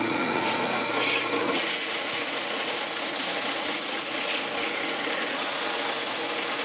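Vintage ship saw (a huge bandsaw with a rotating cutting band) running with a steady hum, and from about one and a half seconds in its blade cutting through a thick timber block with a steady, even hiss of sawing.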